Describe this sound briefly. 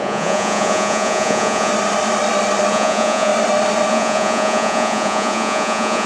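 Cooling fans of an HP ProLiant rack server with a DTS projector stacked on top.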